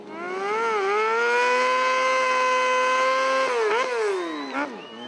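Sport motorcycle engine revved hard during a smoky rear-tyre burnout. The revs climb about a second in and are held steady and high. Near the end they drop, are blipped up twice and fall away.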